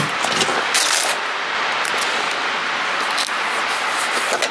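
A few short clicks, taps and rustles from handling small items out of a fly-fishing subscription box: a sticker being put on and packaging being moved. Under them runs a steady rush of river water.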